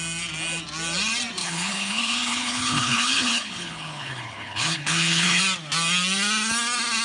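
Small two-stroke gas engine of a Losi WRC RC rally car, revving up and down as it is driven hard. The throttle is chopped briefly about four and a half and five and a half seconds in.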